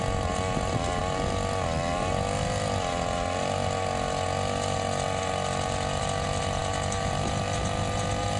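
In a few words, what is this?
brush cutter engine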